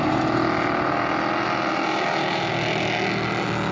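Engines of several dirt-track race pickup trucks running at racing speed together, steady and loud.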